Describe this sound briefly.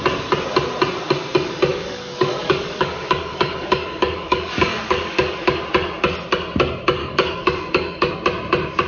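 Steel-headed Japanese carpenter's hammer (genno) driving a chisel into wood to chop a mortise.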